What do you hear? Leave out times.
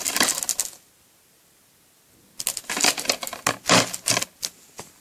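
A shrink-wrapped plastic DVD case being handled, its cellophane wrap crinkling and clicking in two bursts.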